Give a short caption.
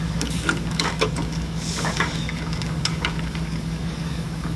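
Scattered small clicks and taps of pliers and a bare ground wire being bent and handled among the wiring of an appliance, over a steady low hum.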